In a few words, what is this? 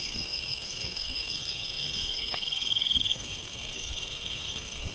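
insects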